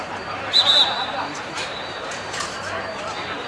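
A referee's whistle blown once, briefly, about half a second in, over scattered shouts and talk from players.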